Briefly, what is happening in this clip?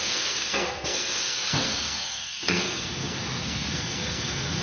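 Compressed air hissing steadily at a tyre changer, broken a few times by short knocks and shifts in the hiss.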